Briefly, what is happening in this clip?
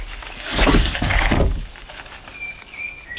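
Wooden roof poles knocking against each other and the log frame as they are lifted and laid in place.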